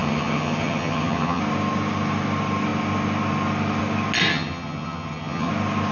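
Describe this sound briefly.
Steady workshop hum with a few scattered metal clanks of steel tools on an anvil.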